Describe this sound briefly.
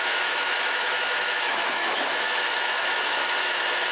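A 1981 Wickman 5/8-inch multi-spindle automatic screw machine, freshly rebuilt with new spindle bearings, running steadily: an even mechanical whir with several constant high tones, faint ticks and now and then a brief high whine.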